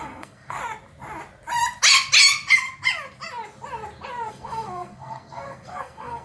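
Shih Tzu puppy whining and yelping in a quick run of short cries, each falling in pitch, about three a second. The loudest, shrillest yelps come about one and a half seconds in, then softer whimpers. It is whining to get a door opened.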